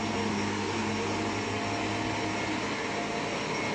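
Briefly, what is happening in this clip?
Shark NV600 Lift-Away upright vacuum cleaner running on carpet with its brushroll spinning, a steady motor rush with a constant whine.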